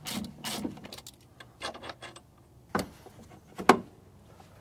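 Wrench and brake caliper clanking as the caliper is unbolted and worked off the brake rotor: a few sharp metallic knocks and clacks, the loudest near the end.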